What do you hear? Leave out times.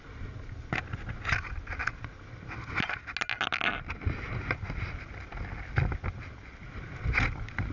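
Handling noise from a GoPro action camera being carried.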